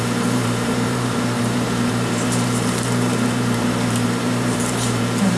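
Steady low hum of room noise, with a few faint soft rustles of a thin metallic cord being handled and knotted, about halfway through and again near the end.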